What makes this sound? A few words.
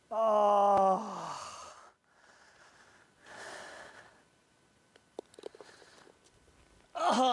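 human groan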